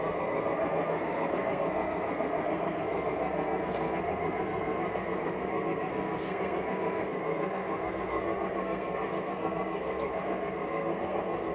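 O-scale model freight train running past on three-rail track, hopper cars and caboose rolling through a hand-laid curved switch: a steady mechanical running sound of wheels and motor with a fast flutter.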